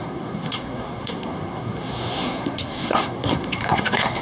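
A sheet of plain pattern paper being handled and folded in half: a few light clicks, a soft rustle, then crisp crackling and clicks, the sharpest about three seconds in.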